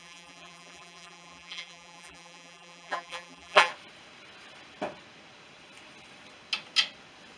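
Scattered metallic clinks and knocks of hand tools and loose engine parts being handled while a BSA B31 motorcycle engine is dismantled. There are about eight separate irregular taps, the loudest about three and a half seconds in.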